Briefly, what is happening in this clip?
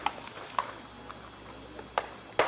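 Baseballs smacking into leather gloves during a game of catch: sharp pops at irregular intervals, sometimes several in quick succession.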